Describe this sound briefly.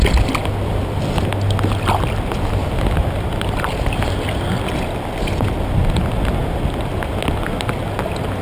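Shallow stream water sloshing and splashing around a landing net held in the current, over the low flow of the brook.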